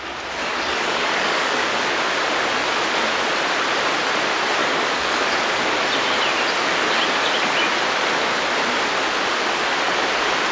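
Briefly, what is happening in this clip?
Shallow river rushing over rocks in rapids.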